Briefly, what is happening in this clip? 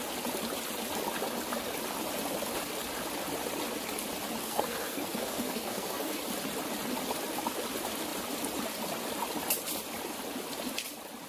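Shallow rocky stream flowing and trickling steadily.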